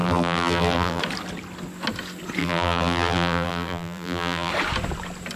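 Kayak paddle strokes in river water: two swishing surges about two and a half seconds apart.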